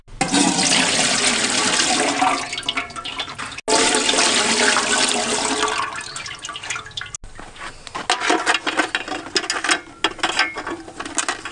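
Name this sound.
water, crab shell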